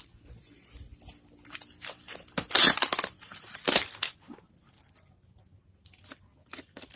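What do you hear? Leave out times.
Cardboard and brown packing tape being torn open by hand.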